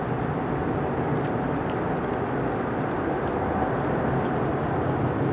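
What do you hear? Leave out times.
Jet noise of a twin-engine Boeing 777-300 climbing away after takeoff, heard from the ground.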